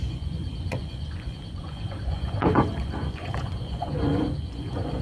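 A single short, sharp knock about halfway through, over faint quiet background with a steady high tone and a few small clicks: the kind of sound made handling a fishing net in a small boat.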